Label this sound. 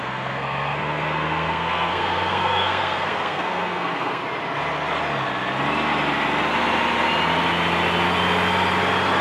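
truck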